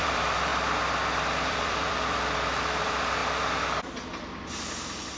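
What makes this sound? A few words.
tamping machine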